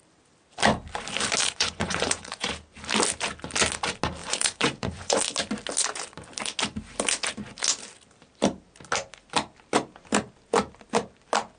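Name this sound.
slime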